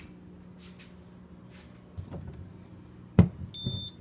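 A power switch clicks once, then the CTC 3D printer's buzzer plays a short startup tune of three steady beeps, each higher than the last.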